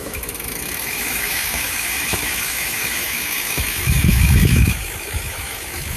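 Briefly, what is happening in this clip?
Garuda Robin folding bike's drivetrain running as the rear wheel is spun.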